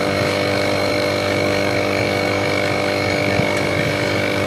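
Walton refrigerator compressor running on the bench, a steady electrical hum, with its capacitor being disconnected. A faint tick comes about three and a half seconds in.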